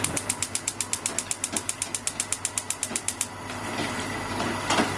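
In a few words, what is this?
stir-fry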